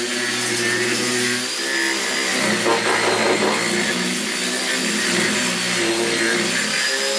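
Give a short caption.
Angle grinder with an abrasive disc running against the surface of a rough wooden slab, grinding the wood. It gives a steady motor whine that wavers slightly as the disc is pressed and moved over the wood.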